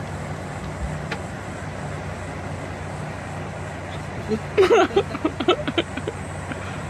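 Small electric circulator fan running with a steady hum. About four and a half seconds in there is a short, loud burst of voice-like sounds lasting about a second and a half.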